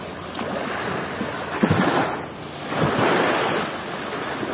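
Water washing against the shore in surges that swell and fall back, with wind buffeting the microphone.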